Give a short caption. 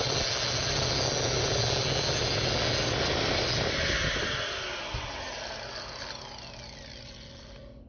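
Angle grinder with a thin cut-off wheel cutting through copper tubing, a loud steady grinding.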